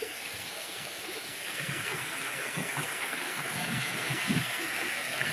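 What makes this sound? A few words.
river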